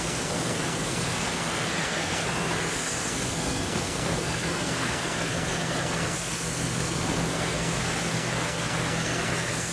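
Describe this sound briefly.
Bag-packing line machinery running.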